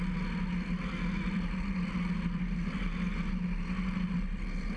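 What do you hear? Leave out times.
Steady running noise of a recumbent trike rolling along a concrete trail: tyres and chain drivetrain giving a constant hum, with a low rumble underneath.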